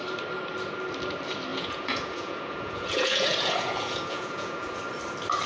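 Liquid splashing and swirling in a glass jug as khatta pani (tamarind water) is stirred, with a louder sloshing burst about two and a half seconds in. A sharp glass clink comes near the end as the jug is tipped to pour into a drinking glass.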